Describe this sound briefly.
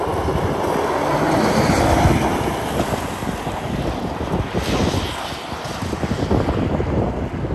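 Toyota Mark X 250G's 2.5-litre V6 revving hard as the car drifts on loose dirt, with wind rushing over the microphone.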